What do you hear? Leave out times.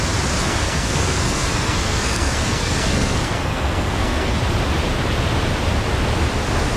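A waterfall and white-water mountain torrent rushing close by: a loud, steady wash of falling water.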